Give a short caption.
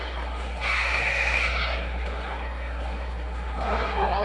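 Gymnasium crowd chatter and scattered voices during a stoppage in a basketball game, with a basketball bouncing on the hardwood floor.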